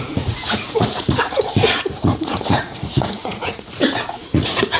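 Excited pit bull making a rapid string of short, irregular vocal noises while squirming against a person at close range.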